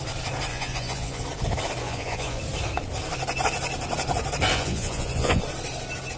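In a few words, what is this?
coloured pencil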